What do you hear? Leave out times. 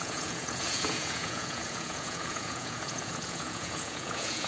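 Hot oil sizzling steadily in a nonstick pan as whole slit baby brinjals fried in it are lifted out with a spatula. The sizzle swells briefly several times.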